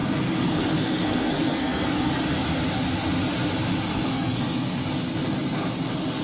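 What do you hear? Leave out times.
F-16 fighter's jet engine spooling up on start.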